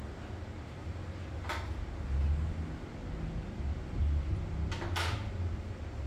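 A low, uneven rumble with a few sharp clicks: one about one and a half seconds in and two close together about four and a half seconds in.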